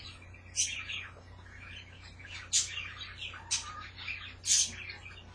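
Pet parrots chirping: about five short, high-pitched calls spaced a second or so apart, over a faint steady low hum.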